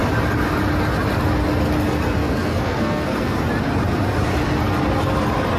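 Steady din of an indoor amusement park: a low machinery hum under a dense wash of noise, with people's voices in it.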